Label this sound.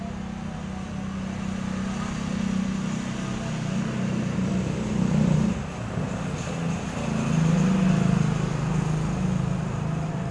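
vehicle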